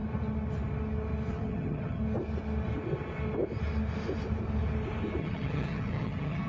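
Engine running steadily at an even pitch, a heavy continuous drone.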